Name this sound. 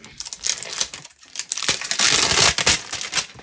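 toy packaging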